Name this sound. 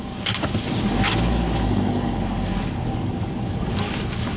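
car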